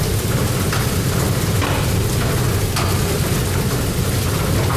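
Library room ambience: a steady low rumble and hiss, with a few soft taps scattered through it.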